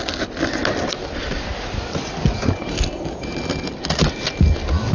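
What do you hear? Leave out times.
Ceramic knife cutting through laminated EPP foam, a run of small scratches, crackles and clicks as the blade works along the edge and the plastic laminating film crinkles and tears.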